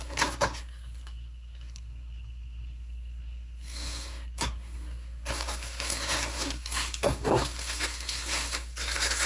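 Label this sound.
bubble wrap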